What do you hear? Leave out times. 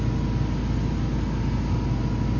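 Steady mechanical drone and hum that holds an even level throughout, with a few faint clicks along the way.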